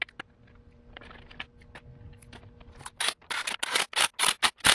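Light handling clicks, then from about three seconds in a quick run of sharp clicks, about five a second, from a hand ratchet tightening the bolts of a plastic timing belt cover.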